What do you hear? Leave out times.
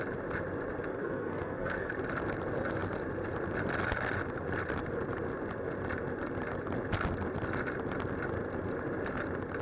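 Steady road and wind noise from a moving bicycle as picked up by a handlebar-mounted camera, with frequent small knocks and rattles as the bike runs over the road surface.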